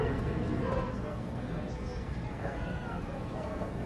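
Indistinct voices with short rising and falling calls over a steady low hum.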